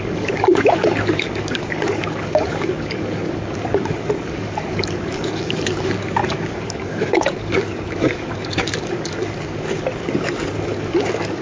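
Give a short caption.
Small waves lapping against shoreline rocks at the edge of a lake.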